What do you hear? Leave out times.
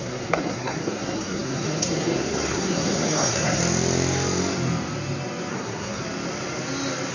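Indistinct background voices mixed with passing street traffic.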